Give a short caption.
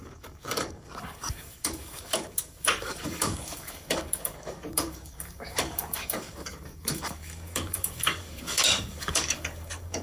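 Irregular clicks and light metallic knocks of hand tools and suspension parts being handled and tightened at a car's front wheel hub during a coilover install, over a steady low hum.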